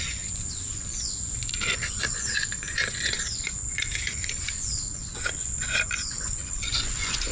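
A steady high-pitched insect drone with repeated short falling chirps and scattered sharp clicks and rustles.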